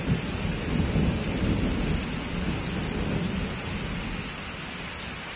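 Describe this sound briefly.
Thunder.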